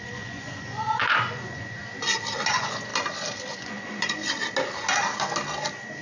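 A metal spoon stirring and scraping through thick curry masala in an aluminium pot, with a soft sizzle of the masala frying. The spoon's scrapes and clinks come thick and fast from about one and a half seconds in.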